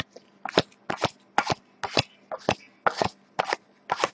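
A pack of 2014 Topps Prime football trading cards being flipped through one at a time, each card sliding off the stack with a short snap, about two a second.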